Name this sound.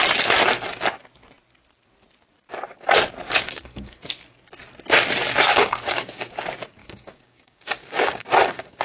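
plastic wrapping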